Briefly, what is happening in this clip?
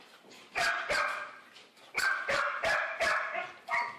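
Dog barking in play, in rapid runs of several loud barks with short pauses between the runs.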